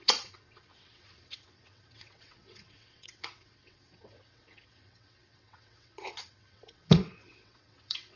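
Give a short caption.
Close-miked chewing and wet mouth smacks while eating soft eba swallow dough with egusi soup, with sharp sticky clicks at irregular intervals.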